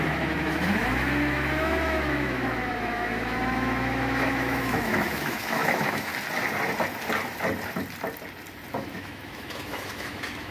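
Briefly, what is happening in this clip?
Dump truck engine revving up and holding high revs to drive the hydraulic hoist that tips the loaded bed.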